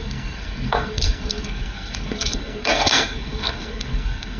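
A 3D-printed plastic clamp with metal screws and bearings being handled: a handful of short, sharp clicks and taps, the loudest pair about three seconds in.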